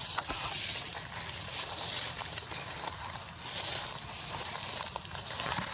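Outdoor ambience: a steady high-pitched hiss that swells and fades several times, over a low rumble of wind on the microphone, with a few faint ticks.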